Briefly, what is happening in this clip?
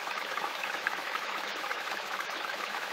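Small spring creek trickling and splashing over rocks in a shallow cascade, a steady babble with little flickers of droplets.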